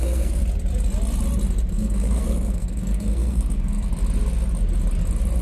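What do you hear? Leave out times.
Loud car-show din.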